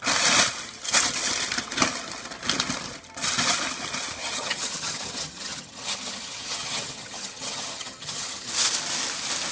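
A parcel's packaging being unwrapped by hand: irregular crinkling and rustling in quick, uneven strokes.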